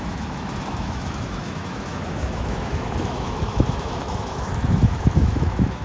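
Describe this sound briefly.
Outdoor Nordyne central air conditioner condenser units running: a steady hum of fan and compressor.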